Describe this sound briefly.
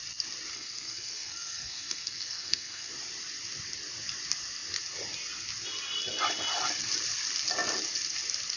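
Sliced onions sizzling in hot oil in a pot as they fry toward brown: a steady frying hiss with scattered small pops and crackles.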